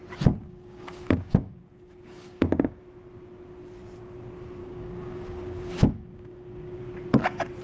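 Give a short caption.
Boat cockpit storage compartment lids being opened and shut: a series of sharp clicks and knocks from the lids and their latches, over a steady low hum.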